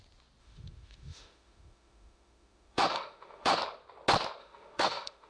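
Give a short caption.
Glock 42 subcompact pistol firing .380 ACP.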